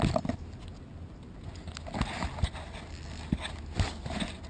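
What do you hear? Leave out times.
Clicks, knocks and scrapes of an action camera being handled and moved, close on the microphone.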